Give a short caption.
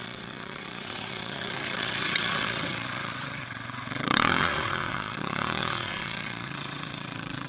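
Loaded adventure motorcycle engine pulling up a sandy dune track.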